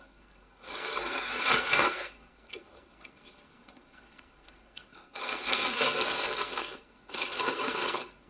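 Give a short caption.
A person slurping instant ramen noodles from a bowl at close range, in several long slurps.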